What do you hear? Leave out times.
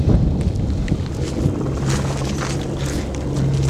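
CH-47 Chinook tandem-rotor helicopter at close range.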